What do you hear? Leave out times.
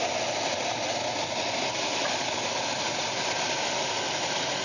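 Pellet burner running at full power, with the steady blowing rush of its combustion-air fan and flame.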